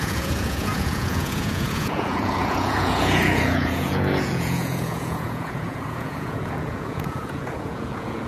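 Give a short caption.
Roadside street traffic: a steady hum of motor traffic.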